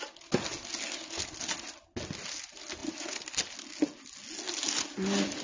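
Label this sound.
canvas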